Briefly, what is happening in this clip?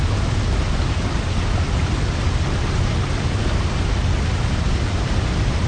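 Large waterfall: a loud, steady rush of falling water, deepest in the low range, with no change throughout.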